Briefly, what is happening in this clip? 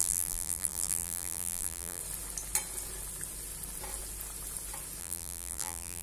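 Shankarpali dough squares deep-frying in hot oil, a steady sizzle and crackle, stirred with a wire-mesh skimmer. A few light knocks come through it.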